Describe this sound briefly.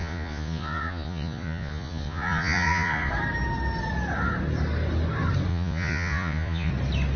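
Outdoor birds calling.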